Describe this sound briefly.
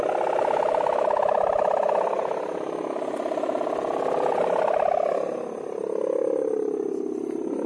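Sowangan kite hummer, a bow strung with a vibrating ribbon above the kite, droning in the wind.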